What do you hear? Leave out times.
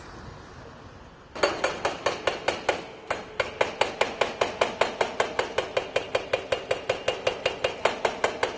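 Hydraulic breaker on a tracked excavator hammering concrete rubble.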